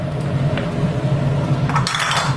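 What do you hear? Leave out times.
Metal spatula scraping and knocking against a wok as fried rice is tossed and stirred, with irregular clinks and scrapes over a steady low hum.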